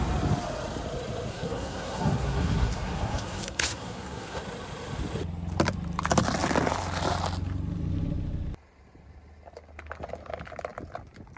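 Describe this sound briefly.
Car engine running as the car creeps forward on asphalt.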